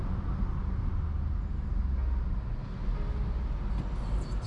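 Cabin noise of an F56 Mini Cooper S cruising: a steady low rumble of road and engine noise heard from inside the car.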